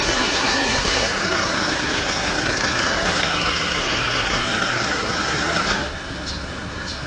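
A Toyota Innova 2.8 diesel MPV driving by: steady engine and tyre noise. The noise eases about five and a half seconds in and cuts off sharply to a much quieter scene near the end.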